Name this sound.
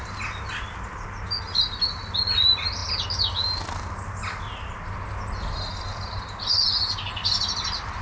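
songbird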